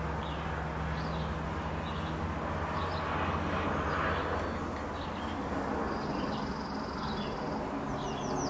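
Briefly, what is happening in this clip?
Songbirds chirping and calling.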